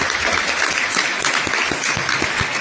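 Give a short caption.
Audience applause.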